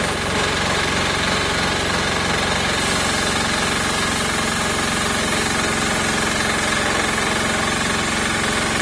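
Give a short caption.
A homemade bandsaw mill's 10 hp diesel engine running steadily at no more than half throttle, kept easy while the brand-new engine is run in, as it drives the band blade along a log.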